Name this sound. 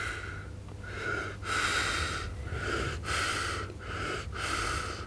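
breathing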